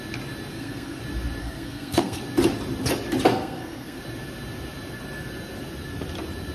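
Bottle filling and capping line running with a steady mechanical hum and a faint high whine. About one and a half seconds in, four sharp clicks and knocks come within a second and a half.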